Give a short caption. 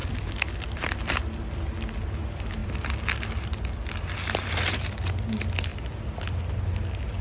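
Thin plastic film wrapper of a triangle onigiri crinkling and tearing as it is unwrapped by hand.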